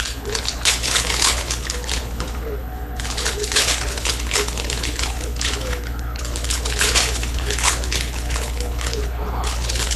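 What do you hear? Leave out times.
Foil trading-card packs crinkling as they are torn open, with cards being handled in irregular bursts of crackle.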